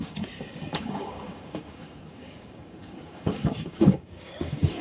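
Cardboard toy packaging being handled: scattered soft knocks and taps, and a brief rustling scrape near the end.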